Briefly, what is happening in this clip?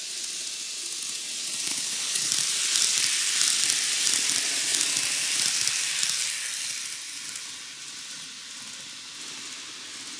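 N-gauge model train (TOMIX 733 series 3000 EMU) running on plastic-based track: a steady, hissy rattle of its small metal wheels on the rails.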